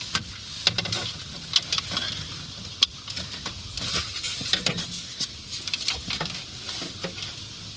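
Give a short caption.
Plastic center-dash trim of a Ford F-150 being handled and fitted back into place: irregular clicks, taps and rubbing throughout.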